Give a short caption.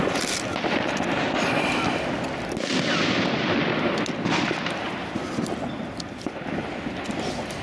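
Katan Thunderking firework going off on the ground.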